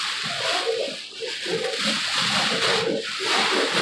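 Thin plastic shopping bag rustling and crinkling as hands rummage through it, the rustle swelling and easing several times.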